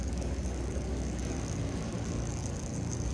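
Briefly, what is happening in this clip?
Wind rushing over the microphone and road noise from an electric pedal-assist bike riding at about 17 km/h, steady throughout, with a thin high whine above it.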